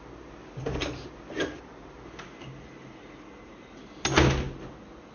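Wooden bedroom door being handled and shut: two softer knocks about half a second in, then a loud bang as the door closes about four seconds in.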